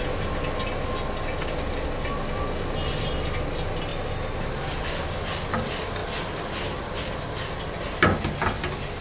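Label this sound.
wok cooking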